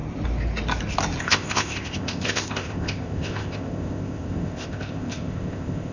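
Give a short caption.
Light clicks and rustles of household items being handled and set into a woven wicker basket, in two spells, over a steady low room hum.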